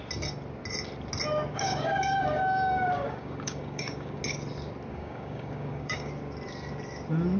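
A rooster crows once, about two seconds in, for about a second and a half, over light clinks of a metal fork against a glass plate. Near the end a person gives a short, rising hum.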